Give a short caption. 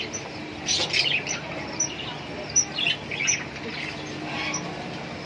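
A flock of budgerigars chattering in an aviary: many quick high chirps and twitters throughout.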